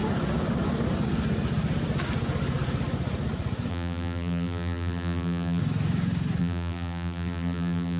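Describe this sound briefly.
Steady deep outdoor rumble, with a few faint, short high-pitched chirps above it.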